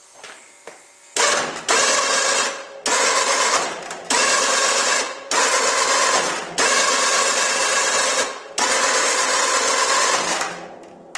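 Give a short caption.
ATV's electric winch running under load, winding the repaired cable to lift the plow blade. It whines steadily in about six runs with brief stops between.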